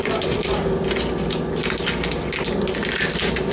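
Packaging rustling and crinkling as it is handled, a string of irregular soft crackles.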